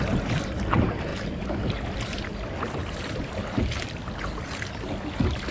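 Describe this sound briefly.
Kayak paddle strokes: the blade dipping and splashing, with irregular drips and water lapping against the plastic hull. Wind rumbles on the microphone underneath.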